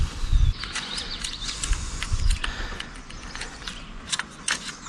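Scattered metallic clicks and clinks of antenna mounting hardware being handled as a flat washer and nut are fitted, the sharpest click near the end, with patches of low rumble early on and about two seconds in.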